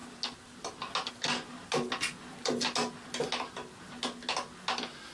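Light, irregular clicking from the milling machine, about two to three clicks a second, as the spindle carrying the tram bar and dial indicator is worked by hand during tramming.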